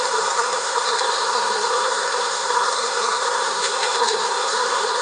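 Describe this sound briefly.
Atlas metal lathe running steadily while a 7/64-inch drill bit bores through an aluminum blank: an even machine hum with several steady high tones.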